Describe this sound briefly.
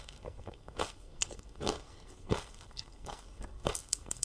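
Close-miked crunching and chewing of crisp Indian street snacks, sev-topped chaat and puffed pani puri shells.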